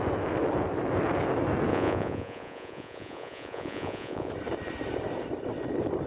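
Airbus A321 airliner on landing approach with gear down, passing low overhead with its jet engines loud. The noise drops sharply about two and a half seconds in and carries on as a lower, steady rumble as the aircraft moves away.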